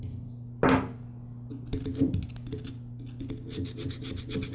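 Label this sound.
pick scraping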